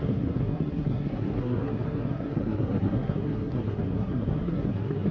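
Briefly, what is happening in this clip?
A vehicle horn beeps in short toots.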